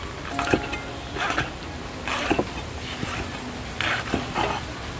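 Heavy cleaver knocking on a wooden chopping board as meat is sliced thin, a stroke about every second, unevenly spaced.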